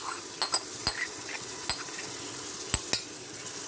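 Green masala paste scraped off a metal spoon into a steel pot of ghee-fried onions, the spoon knocking and clinking against the vessel about seven times at uneven intervals over a steady sizzle of frying.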